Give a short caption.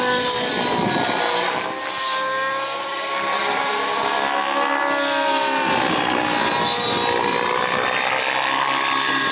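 Curtis Youngblood Rave 90 nitro RC helicopter in aerobatic flight: engine and rotor blades running hard, their pitch repeatedly dipping and rising again through the manoeuvres.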